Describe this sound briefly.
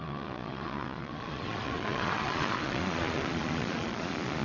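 Formation of airplanes flying over: a steady engine rush with a thin whine.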